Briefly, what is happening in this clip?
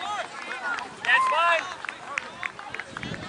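Several voices of rugby players and sideline spectators shouting and calling out over one another during open play.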